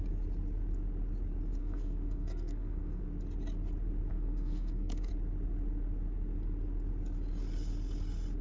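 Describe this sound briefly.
Steady low hum of a parked car running, heard inside the cabin. Scattered small clicks, scrapes and rustles from a plastic fork and a cardboard food box as someone eats.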